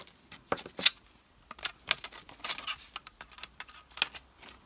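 Hands handling thin plastic card strips and a plastic tube of contact glue on a cutting mat: a run of irregular light clicks and taps.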